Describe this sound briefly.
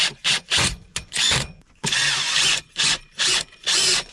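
Power drill driving screws into a piece of wood.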